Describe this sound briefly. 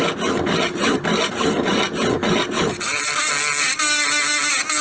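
Angle grinder in a chop stand spinning up and cutting the steel leaf-spring knife blank.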